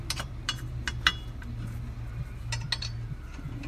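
Lug nuts clinking and clicking against the wheel studs and steel wheel as they are threaded on by hand: a run of sharp metal clinks, the loudest about a second in, over a steady low hum.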